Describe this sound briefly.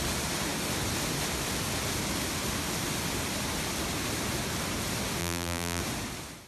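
Waterfall rushing.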